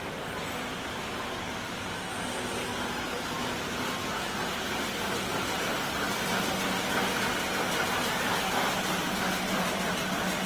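A Schindler elevator running: a steady hum and rush of air, with a low drone coming in about halfway through as the sound grows slightly louder.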